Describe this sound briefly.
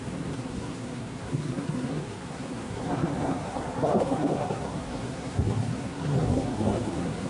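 Steady rain falling, with rolling thunder.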